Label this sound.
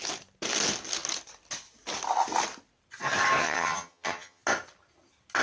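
plastic bag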